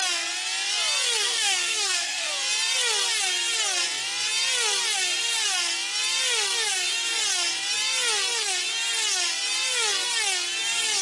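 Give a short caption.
Several small two-stroke model engines screaming together as control-line team-race planes circle at high speed. Their whine rises and falls in pitch on every pass, in overlapping waves.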